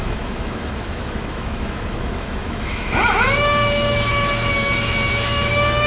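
A big fan blowing steadily; about three seconds in, a handheld orbital sander spins up with a quick rising whine and then runs at a steady pitch against the fiberglass boat hull, sanding down filler patches.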